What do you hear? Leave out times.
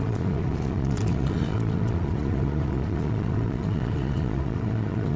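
Steady low background hum throughout, with a few small clicks and taps from a resin watch strap and buckle being handled.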